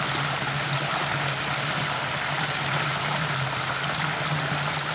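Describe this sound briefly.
Muddy floodwater pouring steadily over a concrete lip into a drain, a continuous rushing splash of water flowing freely down the channel.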